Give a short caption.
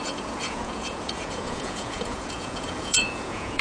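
Scattered clicks, taps and metallic clinks of a screwdriver and small metal parts being handled on a cast-iron sewing-machine hand crank.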